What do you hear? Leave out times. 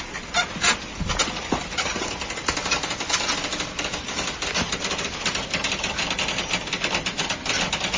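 Multi-stage scissor jack cranked by hand through an extension bar with a universal joint, its drive screw and levers clicking and squeaking in a rapid, irregular stream as it lifts the weight of a vehicle.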